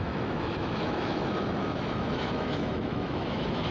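Boeing 787-9 Dreamliner's twin jet engines running at climb power just after takeoff, a steady, loud jet roar as the airliner passes close overhead.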